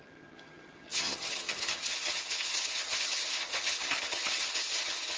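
Stick (arc) welding: the electrode's arc strikes about a second in and burns with a dense, irregular crackle for about four and a half seconds, laying a weld blob, then breaks off suddenly. A low steady hum from the running welder sits underneath before the strike.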